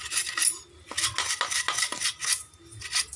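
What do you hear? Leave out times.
Irregular metallic clicks and light clattering as hands handle an inverter welder's open steel frame and circuit board.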